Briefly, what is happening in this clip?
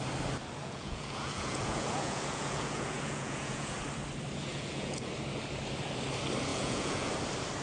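Small surf waves breaking and washing up the sand at the shoreline, with wind buffeting the microphone.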